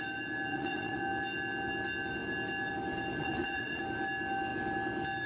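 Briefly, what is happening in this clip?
Locomotive bell ringing continuously as an EMD SD38 diesel rolls slowly through the engine house, with a low rumble from the moving locomotive underneath. The diesel engine is not yet running; the locomotive is drifting out before being started.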